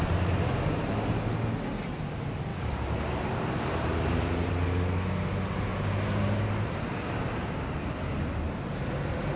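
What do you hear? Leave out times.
Steady city road traffic: cars and buses running past, with engine rumble and tyre noise.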